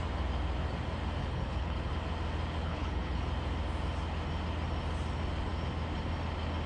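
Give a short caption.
Cabover Peterbilt 362 semi's diesel engine idling steadily.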